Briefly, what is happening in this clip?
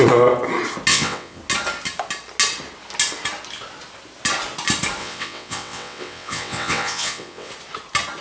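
Popcorn kernels popping in a covered stainless-steel saucepan.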